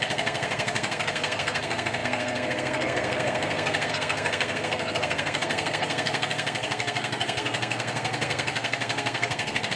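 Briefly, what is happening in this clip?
Construction machinery running with a steady, rapid mechanical hammering, like a jackhammer, with engine hum underneath.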